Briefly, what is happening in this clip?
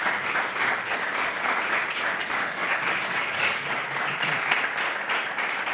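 Audience applauding.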